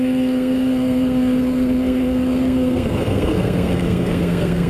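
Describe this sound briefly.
Racing snowmobile engine heard from on board, running hard under a haze of wind and track noise.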